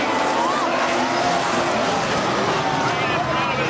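A pack of late-model stock cars racing on a short oval, their engines running together loud and steady, with spectators in the stands shouting over them.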